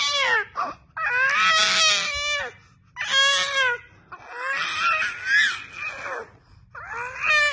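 A baby letting out a run of loud, high-pitched cry-like wails, about five of them, each lasting a second or so with short breaks between.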